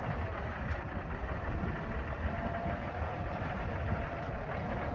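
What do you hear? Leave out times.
The Cummins diesel engine of a 2006 International 9400i truck idling steadily just after start-up.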